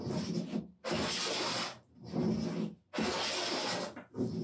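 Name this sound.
hand plane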